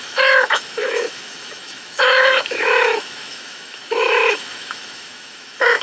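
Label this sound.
cat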